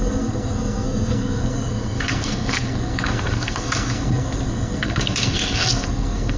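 Water heating in a small stainless saucepan on a gas burner: a steady low rumble, with a scatter of short sharp clicks and ticks in the middle.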